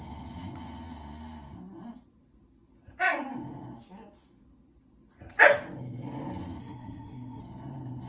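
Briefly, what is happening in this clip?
A dog barking and growling in cycles. Each cycle is one sharp bark falling in pitch.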